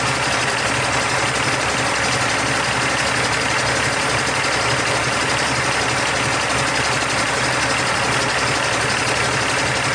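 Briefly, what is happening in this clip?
2006 Cummins ISX straight-six diesel engine idling steadily, with no change in speed.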